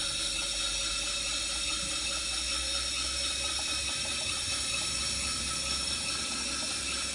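Gas-fired 1-inch-scale Minnie live-steam traction engine running: a steady hiss of steam and burner with a low hum underneath.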